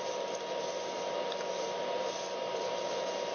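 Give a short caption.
Aillio Bullet R1 coffee roaster's cooling-tray fan running steadily with a faint whine, cooling freshly roasted beans, which rustle as they are stirred in the tray.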